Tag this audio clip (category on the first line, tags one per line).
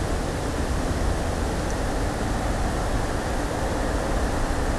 Soundscapes > Nature
alice-holt-forest
field-recording
meadow
natural-soundscape
nature
phenological-recording
raspberry-pi
soundscape